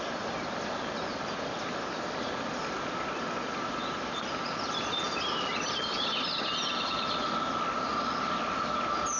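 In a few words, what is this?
birds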